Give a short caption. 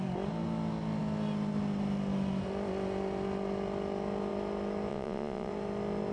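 Yamaha MT25's 250 cc parallel-twin engine running while riding.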